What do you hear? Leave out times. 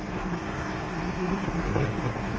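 Steady low hum of a container ship's machinery with a constant pitched drone. A few short rumbles of wind on the microphone.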